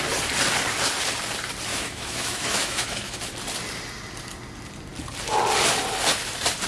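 Printed paper gift wrap on a skateboard rustling and crinkling as the board is handled and unwrapped, busiest in the first few seconds. It is followed by a few sniffs near the end.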